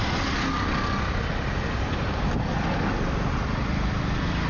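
Wind rushing over the microphone of a camera on a moving motorcycle, with the motorcycle's engine and road noise running underneath as a steady rumble.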